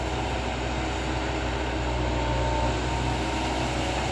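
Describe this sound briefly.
Komatsu PC200 hydraulic excavator's diesel engine running steadily while it digs and moves soil.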